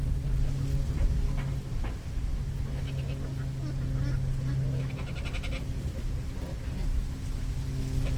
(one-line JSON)
{"title": "Berlin Wall of Sound, ducks n geese 080909", "latitude": "52.40", "longitude": "13.49", "altitude": "43", "timezone": "Europe/Berlin"}